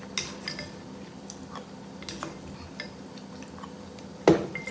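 A plastic spoon scraping and clinking against a ceramic soup bowl while the last of a cold beetroot soup is scooped up. There is a louder knock about four and a half seconds in as the spoon and bowl are set down, followed by a few lighter clicks.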